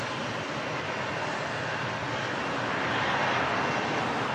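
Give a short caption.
Passenger airliner's engines running: a steady, loud wash of engine noise that swells and eases slowly.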